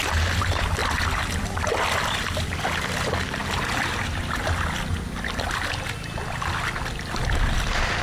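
Water splashing and sloshing in irregular strokes as someone moves through a shallow backwater channel, over a low rumble; a little louder at the start and again near the end.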